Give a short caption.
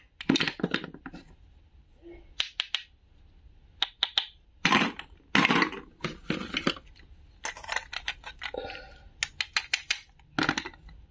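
Hard plastic toy play-food pieces and a wooden toy knife clicking, tapping and scraping as they are handled over a wooden toy cutting board. The sound comes in irregular bursts of sharp clicks and rubbing, with a few denser runs of rapid clicks.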